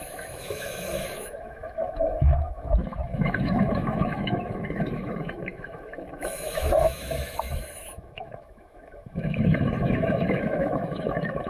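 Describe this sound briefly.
A scuba diver breathing through a regulator underwater, about six breaths. Each has a short sharp hiss as air is drawn through the regulator and a longer low rumble of exhaled bubbles.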